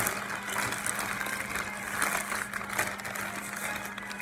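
Thin plastic shopping bag rustling and crinkling as hands rummage inside it.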